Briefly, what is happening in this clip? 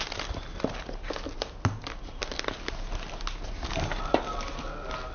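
Plastic bubble-wrap packing and cardboard rustling and crinkling as a parcel is unpacked by hand, with irregular sharp crackles and a few knocks from the box.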